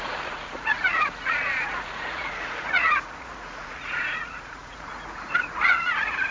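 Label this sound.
water bird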